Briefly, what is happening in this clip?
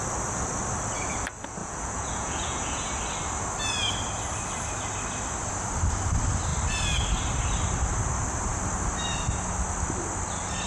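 Steady, high-pitched outdoor insect chorus.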